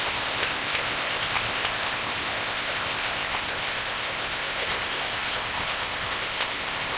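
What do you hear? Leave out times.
Steady rain falling in woodland, an even hiss with a few faint ticks of drops.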